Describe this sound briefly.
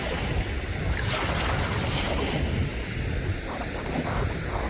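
Wind buffeting the microphone: a steady rushing noise with a heavy low rumble that swells in gusts.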